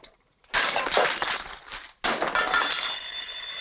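A gramophone record being smashed: two crashes of breaking, one under a second in and one a little after two seconds, the second trailing into a steady high ringing. A few brief scratchy clicks come just before the first crash.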